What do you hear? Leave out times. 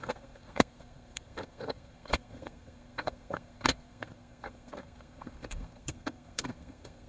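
Irregular small clicks and taps of a circuit board being handled on a bench as new electrolytic capacitors are pushed into it, with a faint steady hum underneath.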